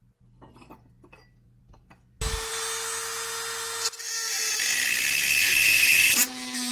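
Handheld rotary tool with a small burr bit switches on with a steady whine, then grinds at the rusted steel tab of a pressed-steel toy car body, getting louder as it bites. Near the end the motor winds down and stops.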